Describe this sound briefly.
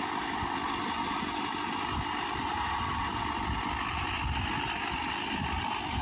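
Circular saw bench running steadily as branches are fed through and cut into firewood lengths.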